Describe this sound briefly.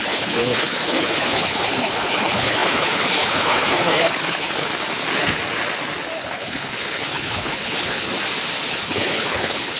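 Heavy rain pouring down in strong wind, a dense, steady hiss.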